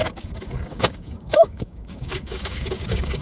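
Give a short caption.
Paper napkin wiping and rubbing over a tray.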